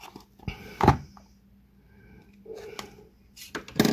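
Utility knife slitting the paper seal band on a small cardboard trading-card box, with a sharp click and scrape about a second in. Further clicks and rustling of the cardboard follow as the box is handled.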